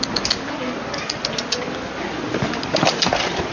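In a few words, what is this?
cat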